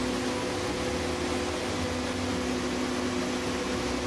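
Educational small wind tunnel's motor-driven fan running steadily under test load: an even rush of air with a steady hum of several tones.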